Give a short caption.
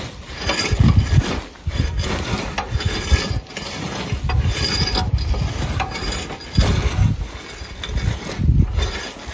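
Hand-pushed cycle weeder's flat spring-steel blade scraping and grating through dry, gravelly soil as it cuts out weeds, in uneven surges with each push.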